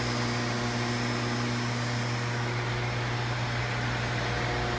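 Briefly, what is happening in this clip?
Steady drone of running power-plant machinery on the turbine floor: a strong low hum with several higher tones above it, over a broad rushing noise.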